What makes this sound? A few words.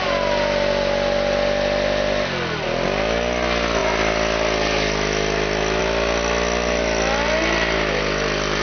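dirt bike engine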